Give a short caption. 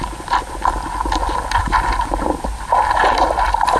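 Muffled gurgling and sloshing of creek water heard through a submerged camera.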